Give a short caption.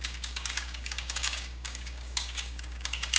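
Typing on a computer keyboard: faint runs of keystroke clicks broken by short pauses, over a low steady hum.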